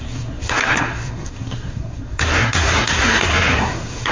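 Hammer tapping a new door-hinge bushing into an AMC Javelin hinge clamped in a steel bench vise, with a wood block between hammer and bushing. A couple of taps come just under a second in, then a run of about six taps roughly every half second.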